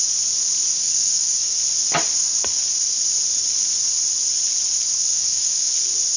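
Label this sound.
insects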